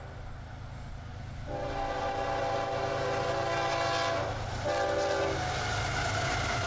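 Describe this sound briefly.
CSX freight train's multi-note locomotive horn sounding for a grade crossing.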